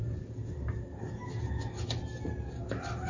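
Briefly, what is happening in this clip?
Small clicks and rubbing from a rag worked by hand over a motorcycle's oily engine case.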